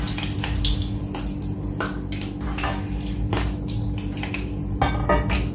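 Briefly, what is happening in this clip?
Green chillies frying in hot oil in a pan: scattered irregular pops and crackles over a steady low hum.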